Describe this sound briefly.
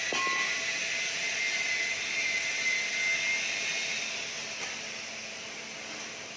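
Steady machinery hum and hiss of a bus-building workshop.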